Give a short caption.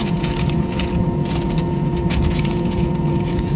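Cabin noise inside an Airbus A320-232 taxiing: a steady engine hum and rumble with two constant tones, plus scattered small clicks and rattles.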